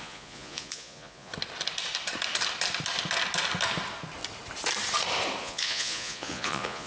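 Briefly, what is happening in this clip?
Irregular sharp clicks and knocks.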